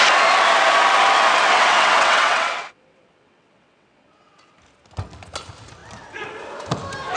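Arena crowd cheering and applauding, cut off abruptly about three seconds in. After a couple of seconds of silence comes a quiet rally with a few sharp racket strikes on the shuttlecock, and the crowd erupts into cheers again near the end as the match-winning point falls.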